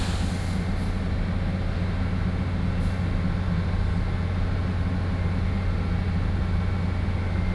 臺中火車站後站, Central Dist., Taichung City - Around the track
For rail, Around the track
6 September, 16:15